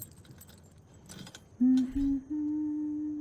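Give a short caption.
A few short metallic clatters and rattles.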